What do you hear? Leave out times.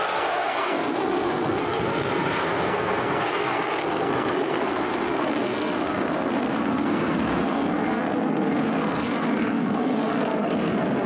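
Single Pratt & Whitney F135 afterburning turbofan of an F-35A Lightning II, loud and continuous through its demonstration manoeuvres with the afterburner lit. The jet noise wavers and sweeps in pitch as the aircraft moves across the sky.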